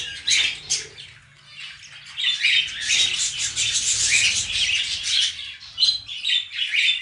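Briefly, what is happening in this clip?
Several budgerigars chattering and chirping rapidly over one another, the chatter swelling and easing in waves with a few brief lulls.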